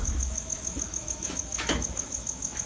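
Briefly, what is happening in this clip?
A cricket chirping in a steady run of rapid, evenly spaced high pulses, with a few brief clicks and soft low thuds from the room.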